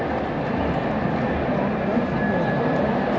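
Stadium crowd noise at a live football match: a loud, steady din of many voices from the stands.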